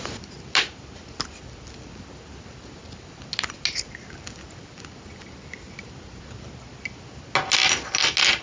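Small plastic toy bottles and a plastic vial clicking and rattling as they are handled: a few light clicks in the first half, then a run of louder, longer rattles near the end.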